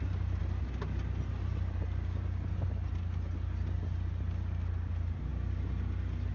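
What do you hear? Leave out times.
Polaris RZR XP 1000 side-by-side's twin-cylinder engine running steadily, heard from inside the cab while driving.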